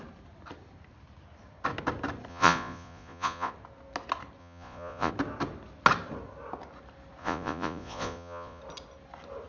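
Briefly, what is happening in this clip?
A thin blade cutting through the hard plastic rear mudguard of a motorcycle: irregular scraping strokes, clicks and knocks as the plastic gives.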